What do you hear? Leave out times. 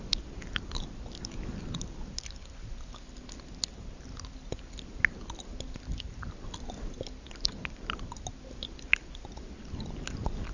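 Fingers pulling and stretching fluffy fake cobweb fibre close to a microphone: soft rustling with many tiny crackles.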